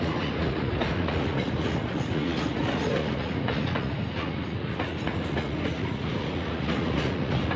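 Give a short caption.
Container-laden freight wagons rolling slowly past, their wheels clicking steadily over the rail joints over a continuous rumble.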